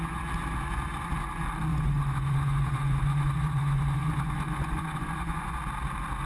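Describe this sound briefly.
Comer cadet kart's small two-stroke single-cylinder engine, heard onboard at racing speed. Its note climbs steadily as the kart accelerates and drops each time it slows for a corner, several times over.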